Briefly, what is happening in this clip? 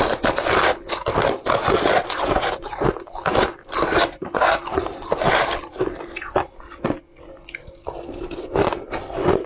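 Close-up crunching and chewing of mouthfuls of crushed frozen ice, a rapid, irregular run of sharp crunches.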